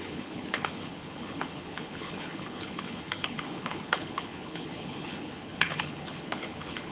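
A metal spoon stirring thick biscuit-and-milk batter in a steel bowl: a steady wet scraping, with several light clinks as the spoon strikes the side of the bowl.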